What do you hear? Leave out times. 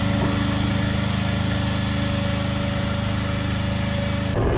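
Small tractor engines running steadily under load while plowing.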